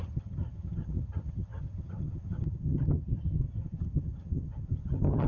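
Irregular low thumps and rubbing from a camera strapped to a dog's chest as the dog moves about. A person's voice calls the dog once at the start, and voices return near the end.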